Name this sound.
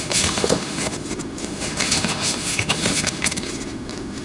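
trading cards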